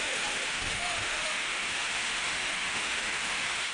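Cyclone-force wind and heavy wind-driven rain making a loud, steady rushing hiss, with a low rumble of wind buffeting the microphone about a second in.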